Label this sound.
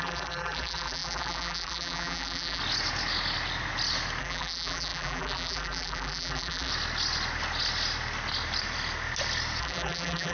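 insect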